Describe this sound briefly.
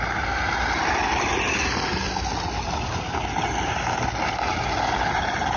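Adventure Force Baja Brute toy RC car's small electric motor running and its tyres rolling over concrete as it drives and turns.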